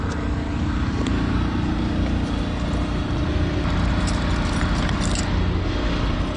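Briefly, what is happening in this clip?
Portable generator running with a steady low hum.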